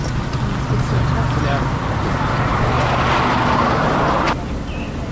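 A car driving off at the curb: engine and tyre noise swelling over a low rumble and cutting off suddenly about four and a half seconds in.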